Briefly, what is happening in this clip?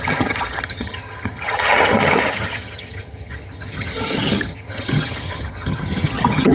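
Two Jagdterriers playing together, making irregular dog noises as they tussle.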